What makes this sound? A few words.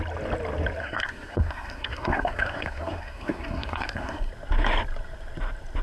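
jet outboard motor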